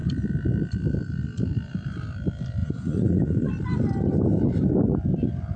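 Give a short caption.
Wind buffeting a phone microphone outdoors.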